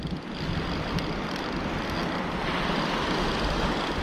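Wind buffeting the microphone over the steady wash of ocean surf on the beach, with the surf swelling louder in the second half as a wave runs in.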